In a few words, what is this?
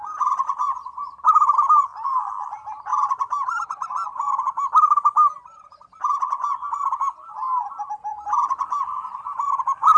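zebra dove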